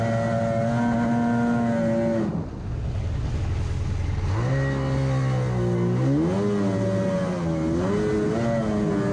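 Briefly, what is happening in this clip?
Jet-drive outboard on a jon boat under way, its pitch rising and falling over and over as the throttle is worked, with water rushing past.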